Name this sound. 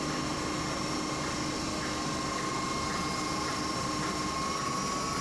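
electric train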